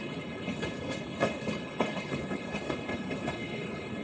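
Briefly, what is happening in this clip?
Passenger train coaches rolling past with a steady rumble, their wheels clicking irregularly over rail joints.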